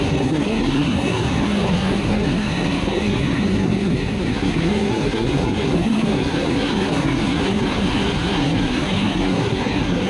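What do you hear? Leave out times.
Ocean surf: waves breaking offshore and washing up over a sandy beach in a steady rush, with wind rumbling on the microphone.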